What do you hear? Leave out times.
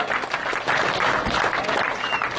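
Audience applauding: a dense patter of many hand claps.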